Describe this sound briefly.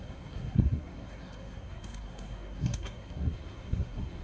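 Light clicks and small knocks of a steel rule and hands working against the steel bar and tool post of a small metal lathe, over a low uneven rumble.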